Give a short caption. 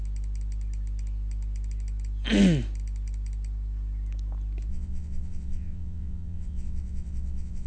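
Steady low hum of the recording chain.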